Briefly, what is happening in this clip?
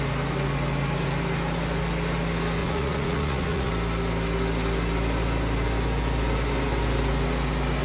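Woodland Mills HM122 portable bandsaw mill running steadily on its gas engine as its band blade saws a board off a squared cant.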